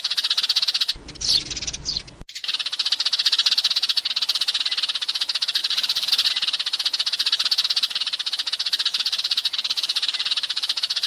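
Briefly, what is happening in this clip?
Dense, continuous chattering chorus of many sparrows chirping together, a flock-calling lure recording.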